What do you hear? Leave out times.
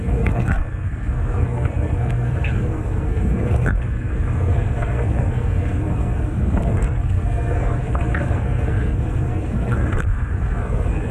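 Kenmore dishwasher in its wash phase, heard from inside the tub: the wash pump runs with a steady low hum while the bottom spray arm sprays water against the dishes and racks, with scattered small ticks of water hitting.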